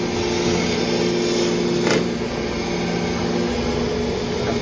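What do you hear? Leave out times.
Wood lathe running with a turning tool cutting a spinning mallet blank. A scratchy hiss of shavings comes off in repeated swells over the lathe's steady hum as the handle is roughed down to diameter.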